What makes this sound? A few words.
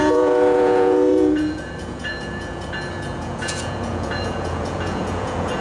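train horn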